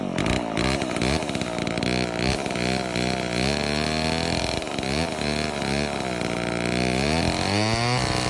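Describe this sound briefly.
Vintage Homelite two-stroke chainsaw with a 28-inch bar being revved with no load: repeated throttle blips that rise and fall in pitch.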